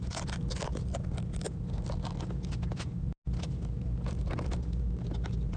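Gloved hands handling clear plastic tubing and tools on a rubber work mat: scattered small clicks, taps and rustles over a low steady hum. The sound cuts out for an instant a little under three and a half seconds in.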